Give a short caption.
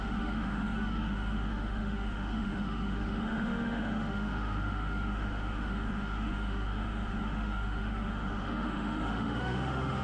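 Tractor engine running steadily while the tractor carries a load on its front-loader pallet forks.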